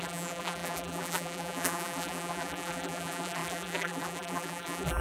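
Outdoor ambience in dry scrub: a steady hiss with scattered small clicks and crackles, and a brief high chirp under a second in. Near the end, louder rustling and low thumps of movement through the brush.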